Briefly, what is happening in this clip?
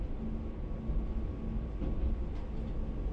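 Diesel railcar running along a single-track line, heard from the cab: a steady low engine and rolling rumble.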